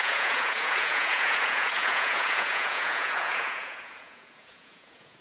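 Audience applause before a choral performance, dying away about three and a half seconds in.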